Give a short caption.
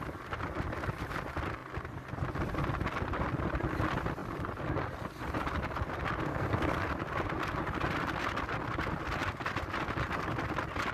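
Speedboat running fast over open water: a loud, steady rush of wind buffeting the phone microphone and water hissing off the hull, easing briefly now and then.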